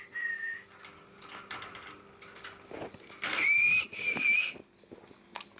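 Young rose-ringed parakeets giving whistled calls: a short steady whistle at the start, then a louder, harsher whistling call about three and a half seconds in. Light clicks and taps from the birds on the wire cage and plastic basket come in between.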